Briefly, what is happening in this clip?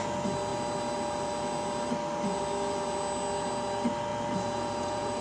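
Tiertime UP Mini 2 enclosed 3D printer running as it starts a print job, giving a steady whine of several tones.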